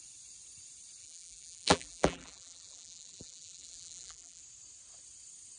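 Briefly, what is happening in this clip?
A compound bow shot at 62 pounds: the sharp snap of the string's release.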